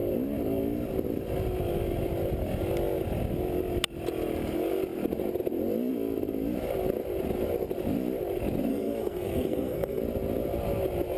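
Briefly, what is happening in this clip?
Dirt bike engine running while the bike is ridden along a trail, its pitch rising and falling with the throttle.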